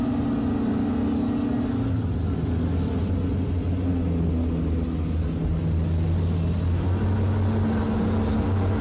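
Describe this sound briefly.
Twin Suzuki 350 hp outboard engines running at speed with a steady drone, together with the rush of the churning wake.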